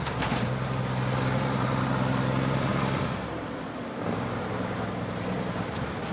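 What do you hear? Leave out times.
Heavy diesel truck engine, a Caterpillar 3406, running steadily under way over road and wind noise.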